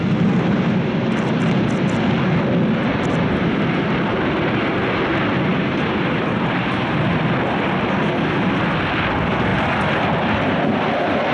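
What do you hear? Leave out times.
Turbofan engines of a formation of J-10 fighter jets flying overhead: a loud, steady wash of jet noise that swells slightly now and then.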